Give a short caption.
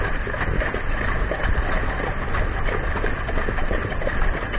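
Steady wind rumble on the microphone of a camera riding on a trotting sulky at racing speed.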